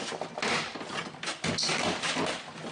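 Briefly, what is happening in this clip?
1996 Buick LeSabre's plastic door trim panel knocking and creaking as it is worked upward off the door. It is an irregular string of knocks.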